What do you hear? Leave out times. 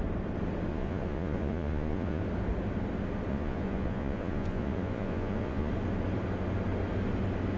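Steady engine drone and tyre road noise heard from inside a moving car.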